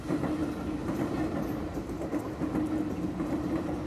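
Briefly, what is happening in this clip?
A green DART electric commuter train passing over a road level crossing.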